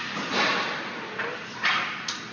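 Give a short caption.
A lifter breathing forcefully through a heavy barbell back squat set.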